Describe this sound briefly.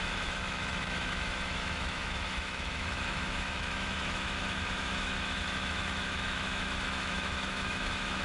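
Kolb FireFly ultralight's engine and propeller running steadily at constant throttle in flight.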